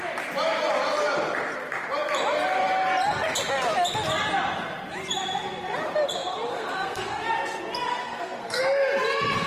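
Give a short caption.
Basketball being dribbled on a hardwood gym floor, with voices of players and spectators calling out, all echoing in a large gym.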